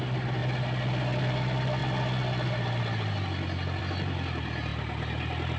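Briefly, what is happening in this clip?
Preet 6049 tractor's diesel engine running steadily while it pulls a tillage implement through the soil.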